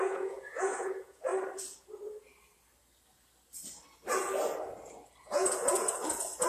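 Shelter dogs barking in their kennels: a run of barks about half a second apart, a short lull about two and a half seconds in, then barking again that crowds together near the end.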